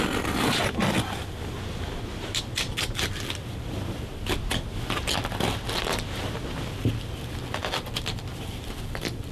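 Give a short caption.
Carpet being ripped up off a concrete floor, in irregular runs of crackling snaps and tearing.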